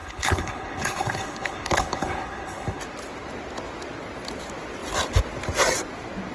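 Cardboard being torn by hand: two sharp rips about a second and a half apart, then softer tearing and rustling near the end.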